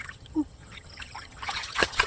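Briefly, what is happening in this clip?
Hands groping and scooping in shallow muddy water.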